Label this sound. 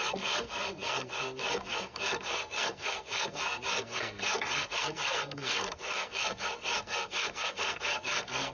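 hand saw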